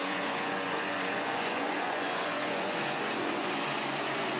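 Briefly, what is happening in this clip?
Several demolition-derby truck engines running and revving at once, their pitches rising and falling against each other.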